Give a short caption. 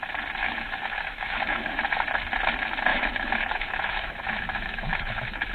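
Underwater ambience picked up by a camera in its waterproof housing during a spearfishing dive: a low, steady hiss with many faint, scattered clicks and crackles.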